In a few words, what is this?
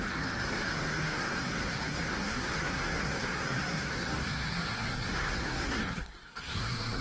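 quadcopter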